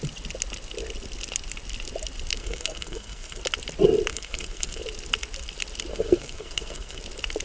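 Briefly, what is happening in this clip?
Underwater sound through a camera.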